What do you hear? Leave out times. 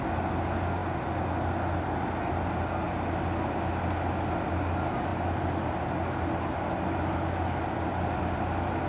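Steady low mechanical hum that does not change, with a few faint, short high chirps now and then.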